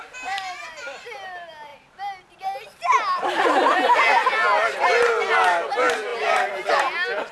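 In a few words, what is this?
children's voices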